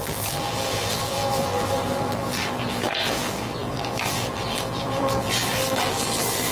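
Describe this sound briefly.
A hardcover picture book being handled and its pages turned: soft paper rustling and scattered light clicks.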